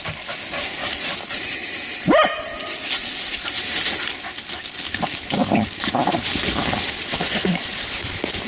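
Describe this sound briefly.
A Finnish Spitz barks in sharp single barks at a badger.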